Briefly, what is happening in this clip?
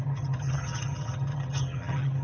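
Steady low hum of a car engine idling, heard from inside the cabin.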